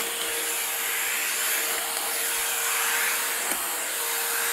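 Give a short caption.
Shark VacMop running steadily as it is pushed over a hard floor: a constant motor whine over a steady suction hiss.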